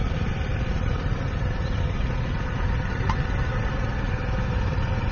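Distant airliner jet engines running steadily at idle: a low rumble with a faint steady whine. A brief high chirp sounds about three and a half seconds in.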